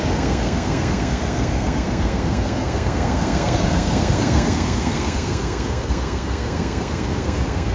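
Small sea waves breaking and washing up a sandy beach, a steady rush with a slight swell about halfway through, under wind buffeting the microphone.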